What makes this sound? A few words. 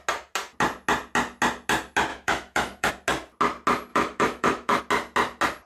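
mallet and chisel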